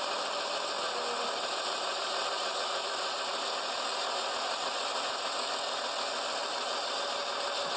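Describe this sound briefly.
Concrete pump's engine and hydraulics running steadily while driving the piston rod toward the hopper end.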